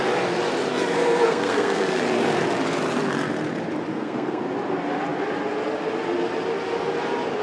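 A pack of NASCAR late model stock cars racing on a short asphalt oval, their V8 engines running hard, the pitch sliding up and down as the cars go through the turns and onto the straight.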